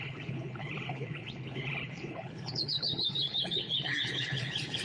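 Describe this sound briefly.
Outdoor wildlife calls.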